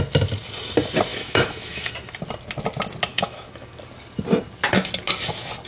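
Coarsely ground dry oat-and-spice mix being tipped out of a plastic food processor bowl into a mixing bowl: scattered light clicks and knocks of the bowls, with a rustling pour of the dry grains near the end.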